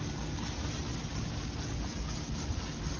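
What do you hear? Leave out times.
Water hissing steadily from a hose spray nozzle as it rinses dirt out of a rooftop AC unit's condenser coil, over a low steady hum.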